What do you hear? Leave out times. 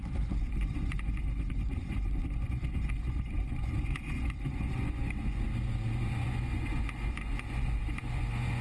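SeaRey amphibian's engine droning steadily with wind rush on the outside camera as the plane skims low over the water on approach to a water landing.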